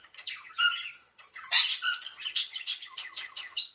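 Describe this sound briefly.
African grey parrot squawking over and over, harsh loud calls with short whistled notes mixed in.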